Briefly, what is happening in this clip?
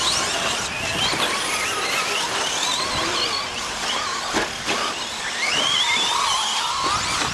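Several 1/10-scale 2WD short course RC trucks racing, their electric motors whining in many overlapping pitches that keep rising and falling as they accelerate and brake. Scattered clicks and knocks run through it.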